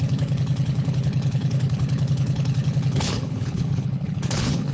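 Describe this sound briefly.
Harley-Davidson FXDRS 114's Milwaukee-Eight 114 V-twin breathing through an aftermarket Blow Performance 3 Step exhaust.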